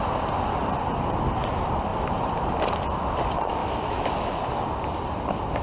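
Steady rushing outdoor noise with a few sharp knocks, the loudest about three and a half seconds in.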